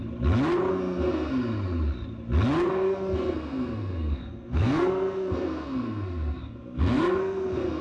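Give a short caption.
2017 Nissan GT-R R35's 3.8-litre twin-turbo V6 idling.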